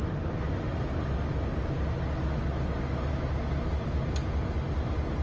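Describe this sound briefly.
Diesel locomotive engines running with a steady low rumble as the freight train backs slowly, with a few short clicks.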